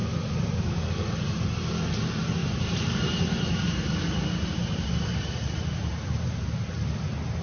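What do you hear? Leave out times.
Steady low rumbling outdoor background noise.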